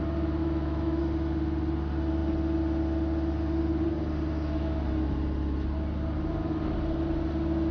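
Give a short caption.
Kobelco excavator's diesel engine running steadily under load, heard from inside the cab as the bucket digs a trench.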